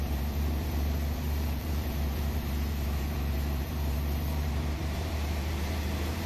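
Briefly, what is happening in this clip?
Large sawmill band saw running with a steady low motor hum.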